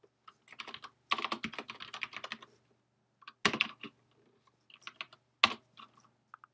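Typing on a computer keyboard: a fast run of keystrokes about a second in, then scattered single key presses, two of them noticeably louder.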